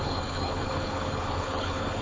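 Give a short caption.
Cessna Citation 501 cockpit with the jet's engines idling on the ground: a steady low drone with a faint high whine over it.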